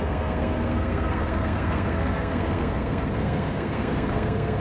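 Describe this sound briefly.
Diesel freight locomotives running as they move, a steady deep engine rumble with faint whining tones above it.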